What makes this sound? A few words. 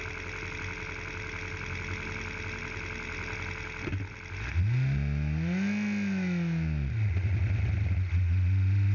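racing car engine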